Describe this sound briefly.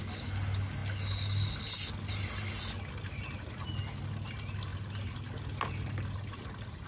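Aerosol carburetor cleaner sprayed in several hissing bursts into a varnish-gummed carburetor.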